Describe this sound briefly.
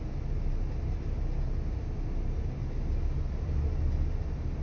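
City bus idling in stopped traffic, heard from the front seat inside the cabin: a steady low engine rumble.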